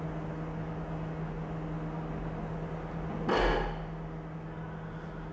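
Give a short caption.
Microwave oven running with a steady hum.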